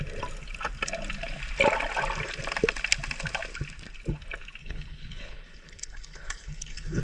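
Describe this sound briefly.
Water heard underwater.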